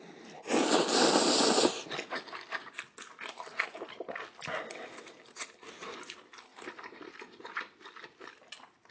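A mouthful of instant ramen noodles slurped loudly for about a second, followed by chewing with small wet clicks and smacks.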